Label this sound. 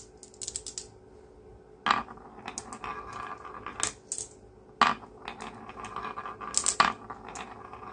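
marble run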